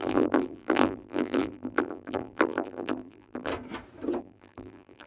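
Hands working wires, plastic connectors and a copper pipe inside the sheet-metal cabinet of a Rheem tankless water heater: irregular clicks, taps and scrapes.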